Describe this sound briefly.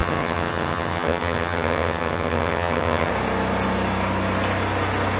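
Electric drive motor of a converted car, run through a variable frequency drive, spinning a raised road wheel: a steady hum with a thin high whine over the noise of the turning wheel and drivetrain.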